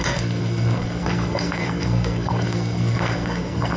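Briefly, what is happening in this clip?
A stew simmering in a stainless steel stockpot over a steady low hum.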